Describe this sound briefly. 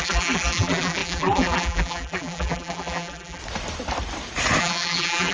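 Mountain bikes descending a steep, muddy forest trail.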